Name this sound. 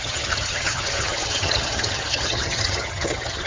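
water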